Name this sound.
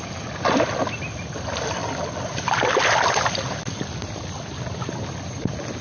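water splashing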